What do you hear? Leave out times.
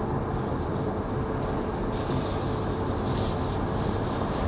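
Steady car road and engine noise heard from inside the cabin while driving, with a steady low hum.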